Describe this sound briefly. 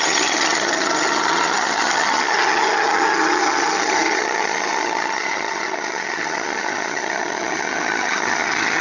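Small go-kart engines running as several karts lap the track.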